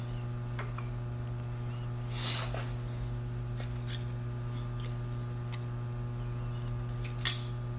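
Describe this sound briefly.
Steady low electrical hum with a few scattered light clicks and knocks.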